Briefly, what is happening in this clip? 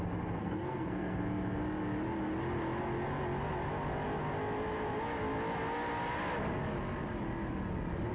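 Dirt late model race car's V8 engine at racing speed, heard from inside the car: the engine note climbs slowly.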